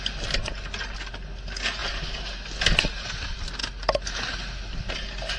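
Irregular knocks and clanks from a lever-operated ikejime machine as yellowtail are clamped and its two blades bleed them and cut the nerve, with the sharpest knocks at the very start and about two and a half seconds in. A steady low hum runs underneath.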